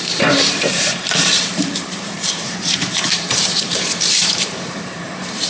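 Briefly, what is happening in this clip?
Close-up hand sounds of latex-gloved hands rolling and pressing soft bread dough on a wooden board and tucking it into a metal loaf pan: soft rustles, squishes, pats and small clicks, over a faint steady hum.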